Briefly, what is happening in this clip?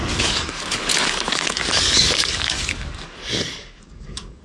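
Hands handling tools and rough-sawn beams: irregular scrapes, clicks and rustles.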